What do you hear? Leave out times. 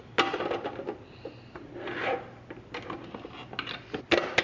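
Plastic push-down vegetable chopper dicing a tomato: a series of sharp plastic clacks as the lid is pressed down through the blade grid, in quick runs, among other knocks of things handled on the counter.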